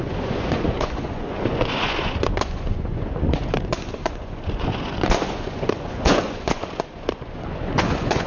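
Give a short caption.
Consumer firework batteries (cakes) firing shot after shot.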